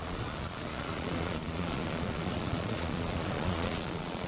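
Ocean surf: waves breaking and washing in as a steady rushing noise, with wind on the microphone.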